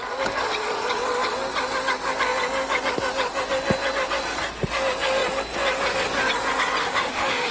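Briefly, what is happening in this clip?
Small electric motor and geared transmission of a Cross RC Demon scale crawler whining steadily as the truck drives.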